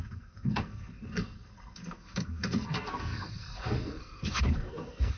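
Irregular knocks, clunks and short clatters of things being handled on a small boat's deck and fittings.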